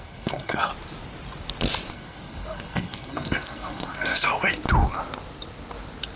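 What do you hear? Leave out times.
Soft whispering close to the microphone in a small room, among scattered small clicks and knocks.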